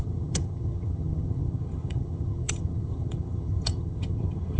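Small sharp metal clicks as the tips of bent-nose pliers pick at and catch the wire retaining clip in the top of a hydraulic roller lifter. There are a handful of irregularly spaced clicks among fainter ticks, over a low steady hum.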